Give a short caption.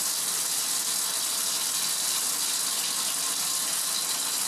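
Vacuum source of a glass-frit vacuum filtration setup running with a steady hiss, drawing liquid through the funnel into the flask.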